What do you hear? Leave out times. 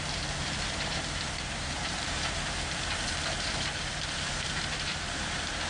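Diesel engines of two Komatsu wheel loaders, a WA470 and a WA480, running steadily while the loaders raise their lift arms and buckets to full dump height.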